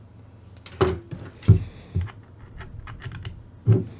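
A few separate knocks and clicks as a handheld ham radio and its coax cable connector are handled during a radio swap, the loudest about a second in and again just before the end.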